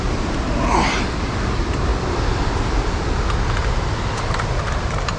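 Steady rushing of wind and ocean surf, heaviest in the low end, with a few faint clicks and scrapes of gear against granite rock.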